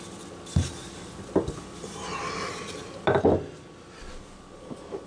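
Wooden rolling pin rolling over pie dough and knocking against the countertop: single knocks at about a half and one and a half seconds in, a rubbing hiss, then a loud cluster of knocks about three seconds in as the pin is set down.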